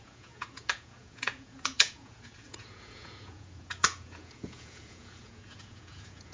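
Sharp plastic clicks and snaps from the plastic housing of Fatshark Attitude V2 FPV goggles being pried open by hand: a scattering of clicks in the first two seconds and a louder pair about four seconds in.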